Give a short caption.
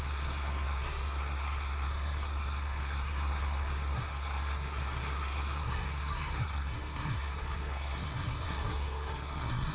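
Heavy diesel truck engines running steadily at low speed.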